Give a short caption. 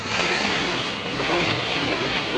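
Wind buffeting the microphone over water rushing and splashing along the hull of a moving ferry boat: a steady, unbroken rushing noise.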